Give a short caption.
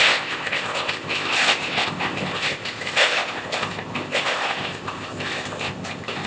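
Thin plastic courier mailer bag crinkling and crackling continuously as it is handled and pulled open by hand.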